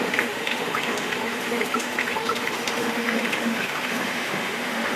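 A thin stream of cooling water from a distilling still's condenser hose trickling into a stainless steel sink, steady, with scattered small ticks and pops.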